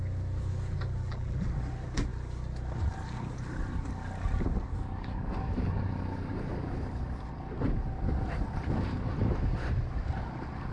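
A fishing boat's engine running steadily, with wind on the microphone and a few scattered knocks.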